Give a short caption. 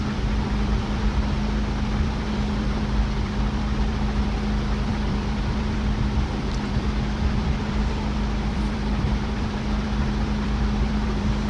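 Steady mechanical hum with one constant low tone and a low rumble beneath it, holding even throughout.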